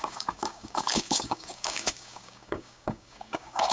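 Hands tearing the wrapping off a cardboard box of trading cards, a Topps Archives Signature Series box, and handling the box: a run of irregular crinkles, rips and taps, the loudest just before the end.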